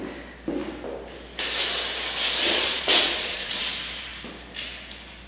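Tape measure being pulled out: a few knocks and taps, then the blade sliding out for about three seconds with a sharp click partway through, then further small knocks.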